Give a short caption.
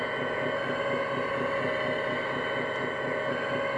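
Hydraulic pump of a radio-controlled excavator running steadily while the arm digs and swings: a whine of several held tones over a fast, even churning.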